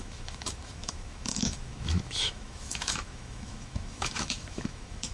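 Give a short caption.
Irregular light clicks and taps of a pair of large pliers being set down and shifted about on a small circuit board.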